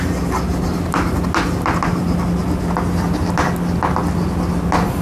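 Chalk writing on a blackboard: a string of irregular sharp taps and short scrapes as the letters are stroked out.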